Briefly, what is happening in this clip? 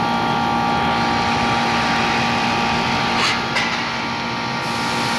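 Air conditioner running: the compressor and fan motor give a steady, loud hum with several steady tones.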